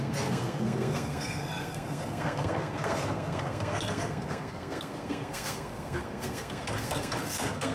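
Restaurant kitchen background: a steady low hum of extractor ventilation, with scattered light clinks and knocks of utensils and dishes.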